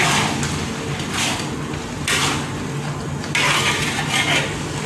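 Metal spoon scraping and stirring a thick spice paste around a metal wok, in a series of scraping strokes each about a second long.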